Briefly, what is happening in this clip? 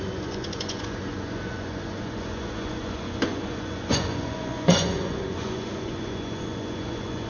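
Hydraulic silicone embossing press running with a steady hum from its hydraulic unit, broken by about six sharp metal clunks from the machine being worked.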